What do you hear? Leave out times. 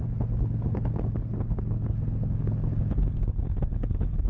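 Motorcycle engine running at highway speed, a steady low hum under heavy wind buffeting on the microphone.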